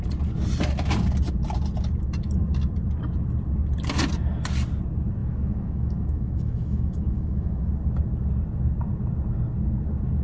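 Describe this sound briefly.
A steady low rumble inside a car cabin.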